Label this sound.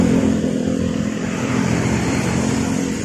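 road traffic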